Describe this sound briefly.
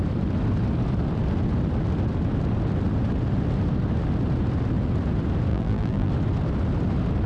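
Steady in-flight noise of an Aeroprakt A22 light aircraft, heard from a camera mounted outside under the wing: wind rushing over the microphone mixed with the drone of the engine and propeller, with no change in level.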